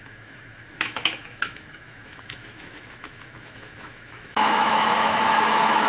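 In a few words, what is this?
hair dryer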